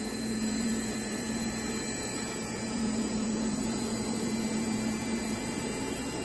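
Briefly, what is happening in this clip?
Industrial machinery running steadily, a constant whir and hiss with several steady whining tones.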